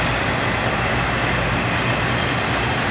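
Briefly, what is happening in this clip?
Freight cars of a long BNSF manifest train rolling past: a steady rumble of steel wheels on rail, with a low hum beneath it.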